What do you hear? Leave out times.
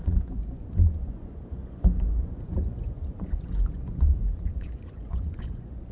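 Water sloshing and slapping against a fishing kayak's hull on choppy sea, with a low wind rumble on the microphone and a few sharp knocks.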